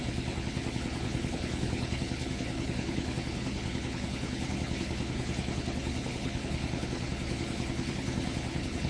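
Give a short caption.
Boat engine running steadily at one low, even pitch.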